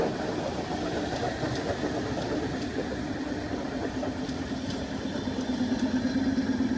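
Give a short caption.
An ER9M electric multiple unit pulls into the platform.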